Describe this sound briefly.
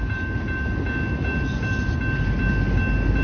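Double-stack intermodal train's well cars rolling past: a steady low rumble of wheels on rail.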